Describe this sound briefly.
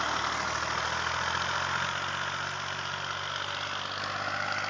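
Massey Ferguson 240 tractor's three-cylinder diesel engine running steadily under load while pulling a cultivator through tilled soil.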